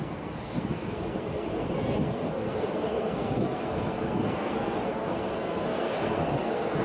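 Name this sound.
jet engine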